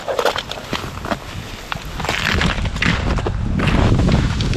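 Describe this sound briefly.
Boots crunching across snow on lake ice in irregular steps, with jacket fabric rubbing against the body-worn microphone.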